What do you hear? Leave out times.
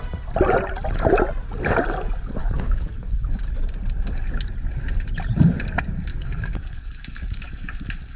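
Water sloshing and gurgling around a diver swimming at the surface, heard through an underwater camera housing.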